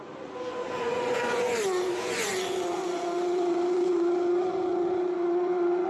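Racing superbike engine running at high revs, shifting up twice about two seconds in, then holding one steady high note.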